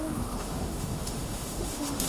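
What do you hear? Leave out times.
A few small, sharp clicks and taps over a steady low hum.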